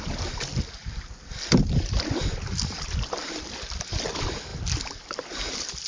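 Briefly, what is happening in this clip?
Canoe paddle strokes splashing and pulling through the water in quick, irregular succession.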